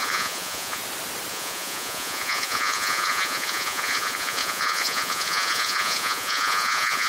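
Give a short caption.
A plastic snack packet crinkling as it is handled.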